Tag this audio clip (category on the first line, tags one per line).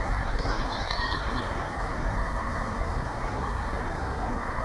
Soundscapes > Nature
natural-soundscape
field-recording
soundscape
meadow
phenological-recording
alice-holt-forest
raspberry-pi
nature